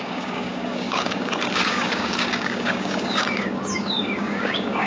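Steady low motor drone throughout, with quick falling chirps of birds calling over it from about three seconds in and a sharp click about a second in.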